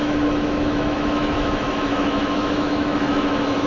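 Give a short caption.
Boeing 767-300ER's jet engines at takeoff power as it climbs out: a loud, rushing jet noise with a strong hiss.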